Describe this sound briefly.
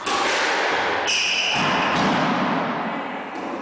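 Squash rally: about a dozen sharp hits of the ball on rackets and court walls, each echoing and fading in the enclosed court.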